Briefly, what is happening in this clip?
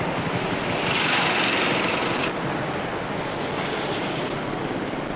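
Street traffic: a steady wash of passing cars that swells as vehicles go by close.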